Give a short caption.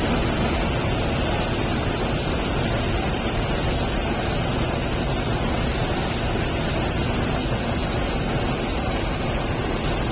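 Hot air balloon's propane burner firing in one long continuous blast: a loud, steady roar that comes on suddenly.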